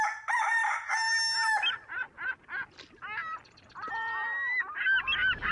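Rooster crowing, two short notes then one long held note, followed by a string of short bird calls.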